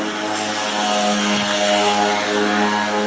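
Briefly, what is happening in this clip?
Twin-engine jet airliner passing high overhead: a steady engine drone with a low hum and a hiss.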